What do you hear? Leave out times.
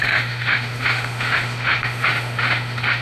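Edison Standard D phonograph playing back a home-recorded wax cylinder.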